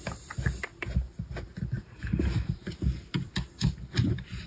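Small irregular clicks and taps of a 3 mm Allen key working the screws along a Byrna TCR launcher's shell as they are snugged up, with a couple of sharper clicks late on.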